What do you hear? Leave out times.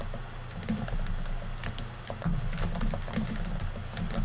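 Typing on a computer keyboard: a fast, irregular run of key clicks as words are typed.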